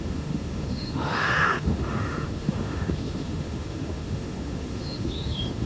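An animal calls three times in quick succession, harsh and rasping, each call shorter and fainter than the last, over near silence. A few faint, high, thin bird chirps come just before the calls and again near the end.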